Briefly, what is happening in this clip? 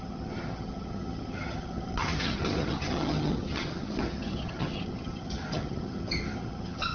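A few sharp knocks and rustling handling noise in a dark room over a steady sustained drone.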